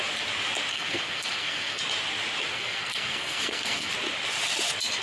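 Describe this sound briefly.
Steady hiss of rain falling.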